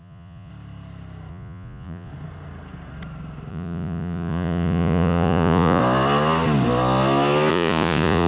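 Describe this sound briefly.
Ducati 959 Panigale's L-twin engine accelerating hard, its pitch climbing and dropping back at each of several quick upshifts.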